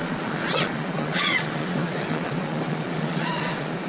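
An animal calls three times, short high calls that glide down in pitch. The first two come close together and the third comes later.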